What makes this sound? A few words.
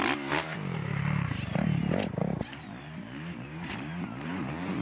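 dirt bike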